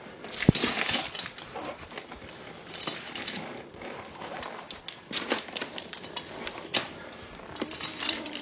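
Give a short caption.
Irregular rustling and scraping with scattered clicks and cracks from branches and climbing gear as a person climbs a tree on a rope.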